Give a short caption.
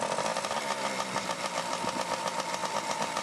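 Rebuilt big-bore 1986 Yamaha BW80's small single-cylinder two-stroke engine running with a fast, even firing beat, revved up and down several times. The owner thinks it may still need a new carburettor.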